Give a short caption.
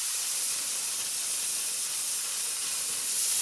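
Handheld plasma cutter cutting steel plate: a steady, loud hiss of the arc and air jet that stops and restarts several times, with a few short bursts in between, as the torch is lifted and restarted along the cut.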